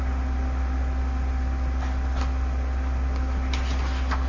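Steady low electrical hum under faint paper rustles and small clicks as a large hardcover picture book is handled and its page turned, the rustling growing busier over the last couple of seconds.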